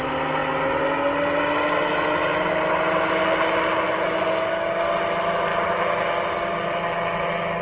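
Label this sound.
paramotor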